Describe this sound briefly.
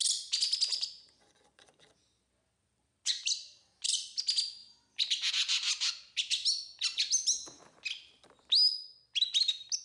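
Long-tailed shrike (cendet) singing.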